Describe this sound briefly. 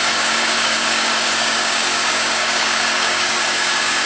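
Philips VR550 VHS deck's tape transport winding a TDK E300 cassette at high speed with the tape unthreaded, a steady mechanical whir and hum. A faint whine rises slowly in pitch as the reels' speeds change with the tape moving from one reel to the other.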